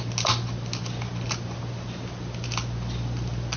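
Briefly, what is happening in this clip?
Small spring-loaded scissors cutting through a thin wooden craft stick: a scatter of faint, crisp snips and cracks of the wood.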